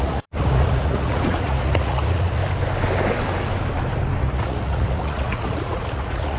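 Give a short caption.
Wind buffeting the microphone over water washing against shoreline rocks, a steady rushing noise with a low rumble.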